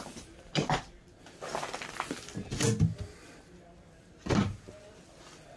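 Wooden knocks and clunks from an old painted wooden cabinet being handled and its door swung open, with a rustling scrape in between; the loudest knock comes about four and a half seconds in.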